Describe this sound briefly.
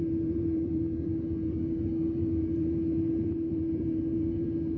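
Jet airliner's turbofan engines heard from inside the cabin during the climb after takeoff.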